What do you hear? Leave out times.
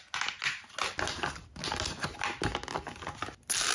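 Small plastic packet of mini building bricks crinkling in the hands as it is opened and emptied, a quick run of sharp crackles.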